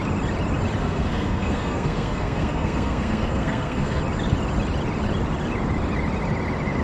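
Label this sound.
ambient noise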